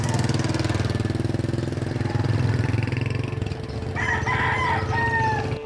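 An engine running steadily, with a rooster crowing once about four seconds in, its last note drawn out and falling.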